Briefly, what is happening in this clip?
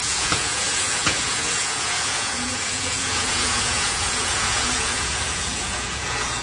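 Oxy-fuel gas cutting torch hissing steadily as it burns through the steel of a truck leaf spring's broken centre bolt.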